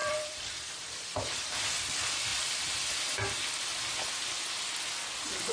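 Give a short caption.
Vegetables sizzling in a stone-coated nonstick frying pan as they are stirred with a wooden spoon.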